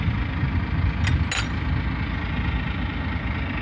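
Caterpillar 120K motor grader's diesel engine idling steadily, with two short sharp clicks or hisses about one and a half seconds in.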